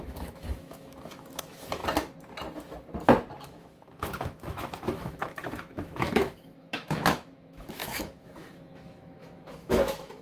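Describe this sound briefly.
Unboxing noises from a cardboard box and a plastic-wrapped keyboard being handled: irregular rustles, scrapes and knocks as the packaging is lifted and set down on a desk.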